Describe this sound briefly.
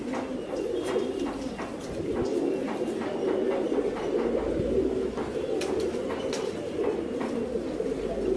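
Several fancy pigeons cooing without a break, their calls overlapping, with scattered light clicks and taps among them.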